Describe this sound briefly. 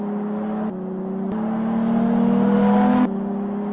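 A car engine accelerating hard through the gears: its pitch climbs steadily.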